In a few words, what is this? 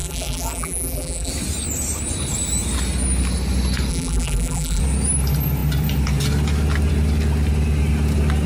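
vehicle engine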